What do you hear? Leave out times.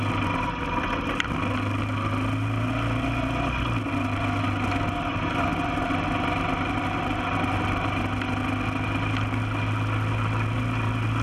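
1995 Honda Foreman ATV's single-cylinder four-stroke engine running under way, its note rising and easing several times as the throttle changes.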